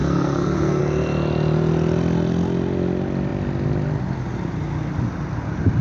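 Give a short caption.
Road vehicles passing on a hairpin bend.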